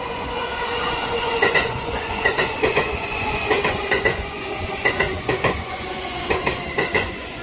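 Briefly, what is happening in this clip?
Tokyo Metro 16000 series electric commuter train arriving at a station platform over a steady whine.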